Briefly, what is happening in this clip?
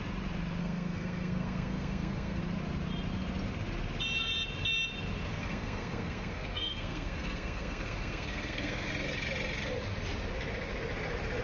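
Street traffic running steadily, with engine rumble and several short vehicle horn honks.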